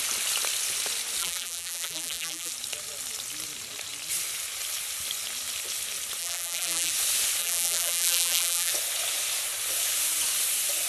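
Prawns shallow-frying in hot oil in a steel karahi, a loud steady sizzle, with a metal spatula turning them near the end.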